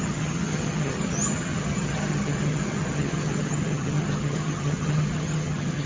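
Outdoor background noise with a steady low hum, and a short high rising chirp, as from a small bird, about every two to five seconds.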